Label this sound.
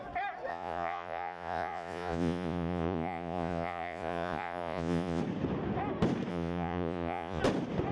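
fireworks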